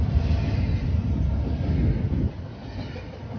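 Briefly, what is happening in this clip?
Double-stack intermodal container well cars of a freight train rolling past.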